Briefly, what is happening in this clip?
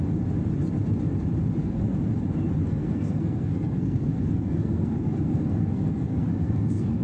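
Jet airliner cabin noise heard from a window seat over the wing: a steady, loud low rumble of engines and rushing air that does not change.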